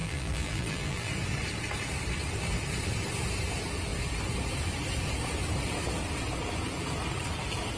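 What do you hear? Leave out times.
Summer rainstorm: rain falling steadily in an even hiss, with a constant low rumble underneath.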